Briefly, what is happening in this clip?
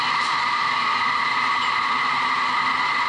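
Vertical wind tunnel running at flying speed: a loud, steady rush of air with several steady whining tones from its fans.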